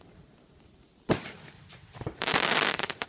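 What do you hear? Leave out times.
Fireworks going off.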